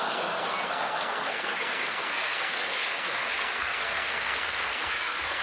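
Large theatre audience applauding steadily after a punchline.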